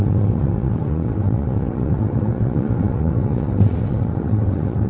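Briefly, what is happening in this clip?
Steady low drone of engine and road noise inside the cab of a Hyundai Starex van cruising at highway speed.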